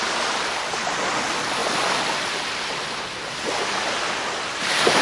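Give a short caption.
Small waves breaking and washing up over sand at the water's edge.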